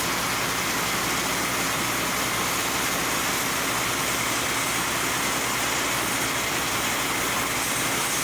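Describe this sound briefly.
An engine running steadily at idle, a low drone under a steady hiss, with city street noise.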